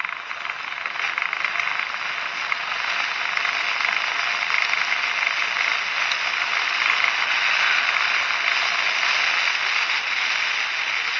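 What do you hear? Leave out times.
Steady rushing wind and road noise picked up by an action camera riding on a moving vehicle, with no clear engine note.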